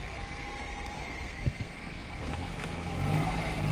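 Suzuki Alto's small three-cylinder engine running steadily with a low hum, growing louder near the end.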